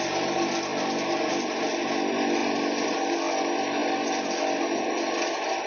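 Homemade chopper-grinder machine running steadily at speed, a loud mechanical hum over a rushing noise as leaves are fed into it. Its tone changes about half a second in and returns near the end.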